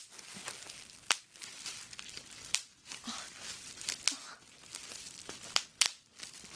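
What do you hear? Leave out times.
Small-bubble plastic bubble wrap being squeezed and twisted by hand: the sheet crinkles steadily.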